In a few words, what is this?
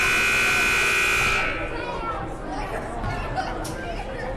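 scoreboard horn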